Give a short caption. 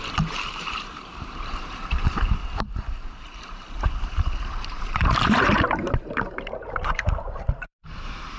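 Sea water sloshing and gurgling right against a waterproof action camera held at the waterline, in several uneven surges.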